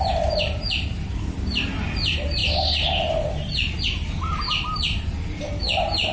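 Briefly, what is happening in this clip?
Birds calling.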